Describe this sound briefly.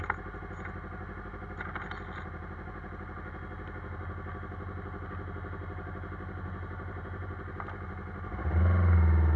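Yamaha sport motorcycle's engine idling steadily, with a few light clicks.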